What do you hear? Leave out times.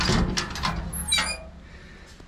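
Gear and a stuff sack rustling and being handled at a metal food storage locker.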